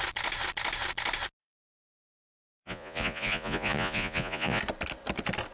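Rapid, irregular clicking and clattering in two bursts: a short one of about a second and a half, then dead silence, then a longer one of about three seconds.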